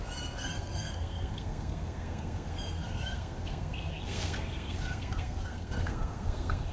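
Small birds chirping in quick runs of short, repeated arched notes, about half a second in and again around four and a half to six and a half seconds in, over a steady low rumble.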